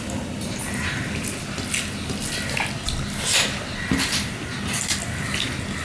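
Soft sounds of eating rice by hand: fingers mixing rice and curry on a plate, and chewing, heard as scattered faint clicks and wet smacks.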